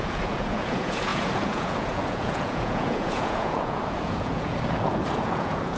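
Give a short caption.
Steady rushing of sea waves and wind, an ocean ambience.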